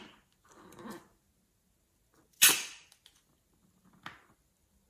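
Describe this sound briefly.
Hands handling a liquid-filled rubber balloon.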